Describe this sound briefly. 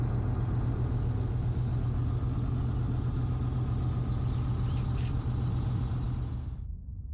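Large engine idling steadily with a strong deep hum.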